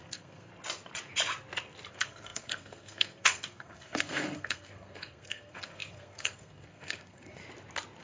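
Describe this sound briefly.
Close-up mouth sounds of a person eating fish and rice: soft chewing with frequent small wet clicks and smacks, now and then a light crunch.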